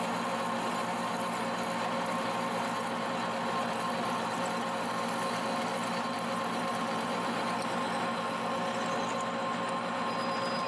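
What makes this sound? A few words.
lathe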